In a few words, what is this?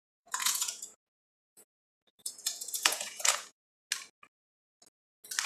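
chip crunching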